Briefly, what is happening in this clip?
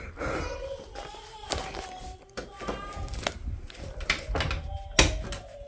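A series of thuds and knocks from a door and things being handled in a small room.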